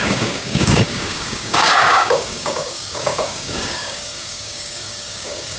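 A few faint, soft handling and movement noises, about a second and two seconds in, then near silence: room tone.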